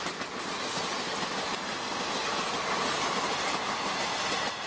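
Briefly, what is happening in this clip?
Passenger coaches rolling past close by.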